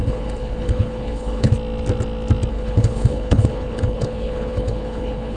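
Steady electrical mains hum on the recording, with scattered, irregular clicks of computer keys and a mouse.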